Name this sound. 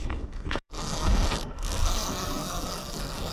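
fishing reel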